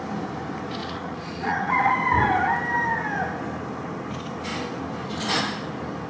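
A rooster crowing once, starting about one and a half seconds in and lasting just under two seconds, its pitch dropping at the end.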